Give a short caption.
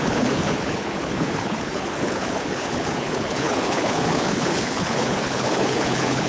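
Small sea waves washing and splashing against shoreline rocks, a steady, uneven hiss of moving water.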